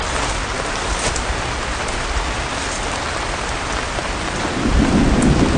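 Steady rain-like hiss of outdoor ambience with a few faint ticks. A low rumble swells in about four and a half seconds in.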